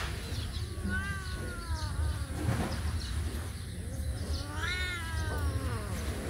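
Domestic tabby cat meowing twice: two long, drawn-out meows about three seconds apart, the first falling in pitch, the second rising then falling.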